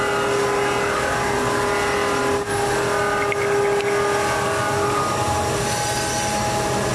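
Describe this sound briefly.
Metal lathe running, a steady machine whine of several held tones over an even noise.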